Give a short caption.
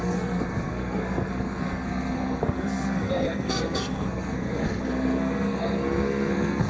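Auto rickshaw's single-cylinder engine running while under way, heard from inside the open cab, its pitch stepping up and down with speed, over rough road and wind noise.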